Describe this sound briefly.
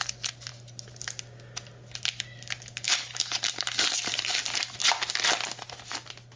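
Foil wrapper of a 2022 Topps Gypsy Queen baseball card pack being crinkled and torn open.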